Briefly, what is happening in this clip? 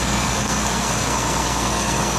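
A heavy machine's engine running steadily.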